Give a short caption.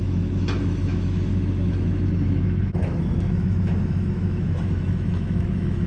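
Boom truck crane's diesel engine running steadily while it lifts and swings a roof truss.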